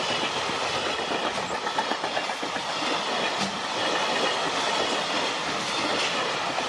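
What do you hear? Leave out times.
Container freight wagons rolling past close by, their wheels clattering over the rail joints in a loud, steady rush.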